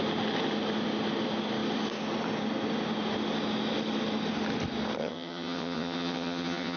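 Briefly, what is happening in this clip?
TIG welding arc buzzing steadily with a constant hum while brazing a crack in cast iron with bronze filler rod.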